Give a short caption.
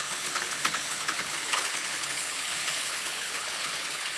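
Märklin HO-scale model trains running on the layout: a steady electric motor hum and wheel noise on the track, with occasional sharp clicks.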